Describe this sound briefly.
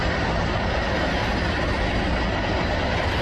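Freight train of covered hopper cars rolling past, a steady, unbroken noise of steel wheels on the rails, heaviest in the low end.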